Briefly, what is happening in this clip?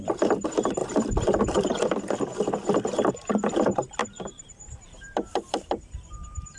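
Water sloshing and splashing inside the open plastic tank of a 16-litre pressure sprayer as a stick stirs it, mixing a crop-protection product evenly into the water.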